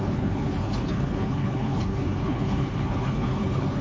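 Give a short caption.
ASV RT-40 compact track loader's diesel engine running steadily under working load, heard from inside the cab as the machine tracks over soil and works the bucket.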